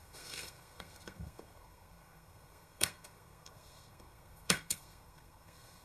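Camera flex-cable connectors on a smartphone motherboard being popped off with a pry tool: a faint scrape, then a sharp click about two and a half seconds in and a close double click about four and a half seconds in.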